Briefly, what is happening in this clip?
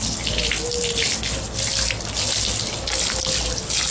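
Water splashing and sloshing in a plastic tub as leather boots are dunked and moved in it, with water spilling over the rim.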